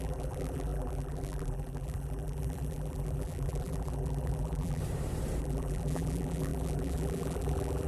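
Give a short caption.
Volkswagen Beetle's air-cooled flat-four engine running while driving in traffic, heard from inside the cabin.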